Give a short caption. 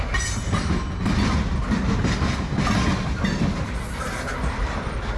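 CSX freight train's loaded centerbeam flatcars rolling past with a steady low rumble.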